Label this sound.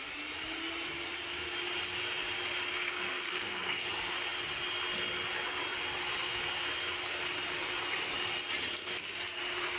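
hand mixer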